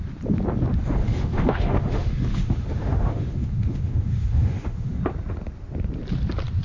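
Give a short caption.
Strong wind buffeting the action camera's microphone in a heavy, gusting low rumble.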